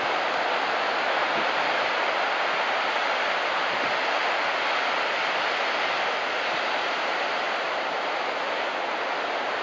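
Steady noise of surf breaking on a beach: an even hiss with no separate crashes standing out.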